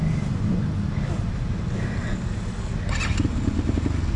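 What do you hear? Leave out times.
Enduro dirt bike engine running at low speed on a trail.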